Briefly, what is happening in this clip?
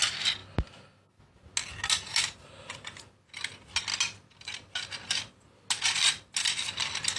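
Curled wild boar tusks clicking and clattering against one another as a hand moves through a pile of them.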